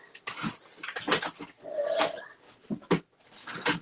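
Rummaging for a small wood piece under a craft desk: scattered clicks, knocks and rustles of things being moved, with one short whine-like tone about halfway through.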